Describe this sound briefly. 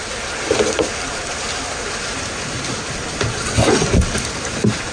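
Raw lamb carcass being handled on a wooden cutting board: scattered dull knocks and thumps as the meat is shifted and set down.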